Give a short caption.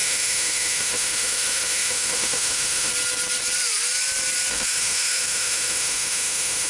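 Electric angle grinder with a flap disc grinding rust off a steel hacksaw frame: a steady high whine with a hiss of abrasion, its pitch dipping slightly as the disc is pressed into the metal.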